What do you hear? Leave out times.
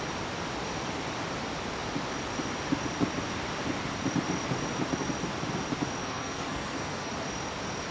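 Steady outdoor night hiss with a high, steady insect trill.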